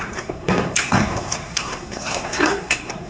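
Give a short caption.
Close-miked chewing and mouth sounds of someone eating kimbap, in short spells, with scattered light clicks of chopsticks and dishes.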